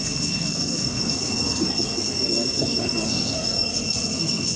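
Insects trilling steadily at a high pitch, with a repeating chirp about three times a second, over a low steady background noise. There is one brief click near the end.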